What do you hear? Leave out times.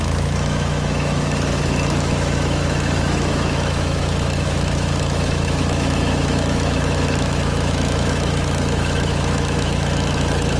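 Engine of an old Vermeer stump grinder running steadily.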